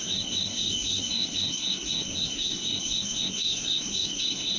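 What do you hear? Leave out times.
Night insect chorus.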